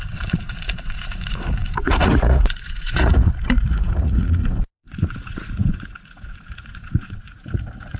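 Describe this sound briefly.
Underwater sound through a diver's camera housing.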